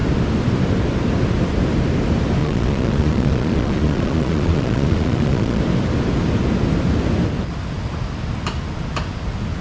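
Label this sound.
forest ambience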